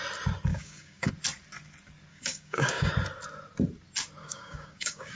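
Clear acrylic stamp block handled and pressed down onto cardstock on a craft mat: a scatter of light clicks and knocks at uneven intervals, with a little soft rubbing.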